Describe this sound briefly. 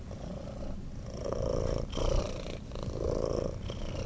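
Ginger Cornish Rex cat purring loudly, the purr swelling and easing over and over as it breathes in and out.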